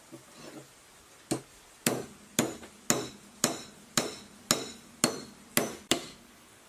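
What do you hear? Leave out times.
A bearing being driven onto an electric motor's rotor shaft with a metal pipe.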